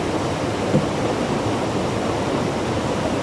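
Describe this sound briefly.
Small woodland stream rushing steadily, an even wash of water noise.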